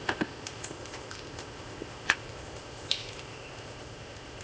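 Silicone spatula stirring thick, wet icing of powdered sugar and egg white in a glass bowl: faint squishing with scattered light clicks against the glass, two of them sharper, about halfway through and a little after.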